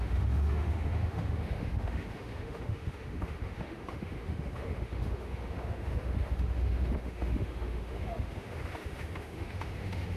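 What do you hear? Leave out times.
Wind buffeting the microphone over the low rumble of street traffic.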